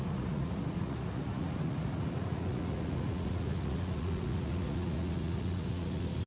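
John Deere S670 combine running steadily while it unloads black beans from its grain bin through the unloading auger into a semi trailer: a constant engine hum under a dense rushing noise. The sound cuts out for an instant near the end.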